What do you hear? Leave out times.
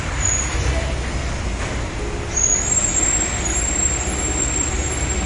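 Perkins diesel generator engine running steadily at constant speed: an even low rumble.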